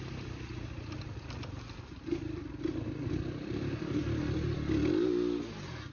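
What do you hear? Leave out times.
Yamaha YBR motorcycle's single-cylinder four-stroke engine under way, its revs rising and falling several times as the rider accelerates and eases off.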